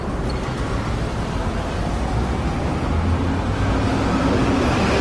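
Busy city street traffic with a bus's engine passing close by, a low rumble that grows louder about three seconds in.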